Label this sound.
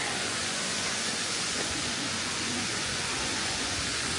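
waterfall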